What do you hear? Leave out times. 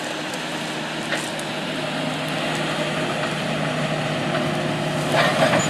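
A 620 hp Case IH Steiger Quadtrac tractor's engine runs steadily under heavy load as it pulls a nine-shank inline ripper through hard, drought-dry ground. Crackling from the ripper shanks tearing through the soil and crop residue is heard.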